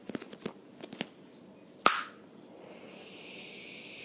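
Small handling sounds: a few faint clicks and crinkles, then one loud sharp snap about two seconds in, followed near the end by a steady high hiss.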